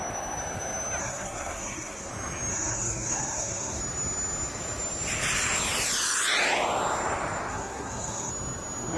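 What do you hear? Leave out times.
Turbine engine of a Jet Legend F-16 radio-controlled model jet in flight: a high whine that shifts in pitch.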